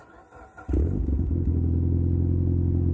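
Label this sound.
car exhaust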